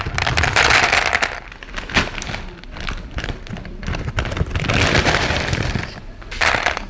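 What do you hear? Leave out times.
Dry pasta poured from its plastic packet onto a kitchen scale, a dense rattle of many small clicks with the packet crinkling.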